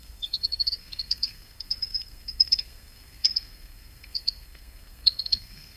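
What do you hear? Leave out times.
High chirping animal calls.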